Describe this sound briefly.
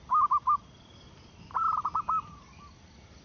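Zebra dove singing.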